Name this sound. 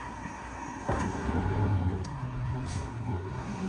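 garbage truck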